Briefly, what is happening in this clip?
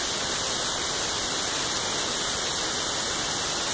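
Steady hiss like static, even and unchanging, with no distinct sound standing out.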